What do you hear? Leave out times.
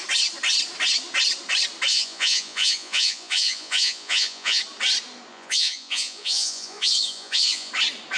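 Newborn baby macaque screaming in distress on the ground as its mother walks away.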